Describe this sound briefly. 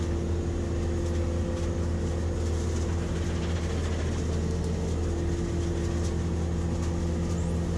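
New Holland grape harvester running steadily while picking along a vine row, heard from inside the cab: a constant low engine drone with a steady hum and an even wash of machinery noise that does not change.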